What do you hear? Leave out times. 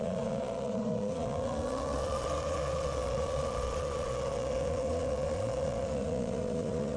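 Quadcopter motors and propellers whining steadily, close up from a camera mounted on the drone.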